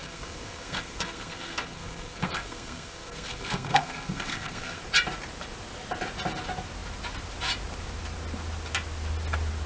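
Scattered small clicks and scrapes of hands working a fire-resistant patch onto a rusted exhaust pipe under the car. A low hum comes in about two-thirds of the way through.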